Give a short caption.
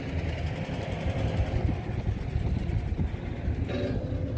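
Hammer blows on a steel truck wheel to knock a stuck wheel loose from the hub.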